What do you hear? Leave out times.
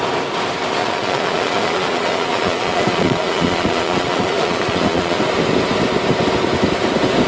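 1995 Nissan pickup truck engine idling steadily, heard close up in the open engine bay.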